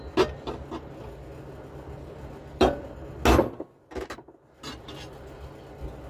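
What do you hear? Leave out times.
Hammer striking a steel punch to peen the rivets of a replacement sprocket nose on a chainsaw bar, mushrooming them to lock the tip in. A handful of sharp, irregularly spaced metal strikes with lighter taps between.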